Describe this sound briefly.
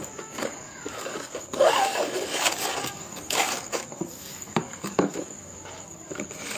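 Irregular taps, knocks and scrapes of a cardboard Tetra Pak juice carton being handled and knocked against a hard floor by a baby.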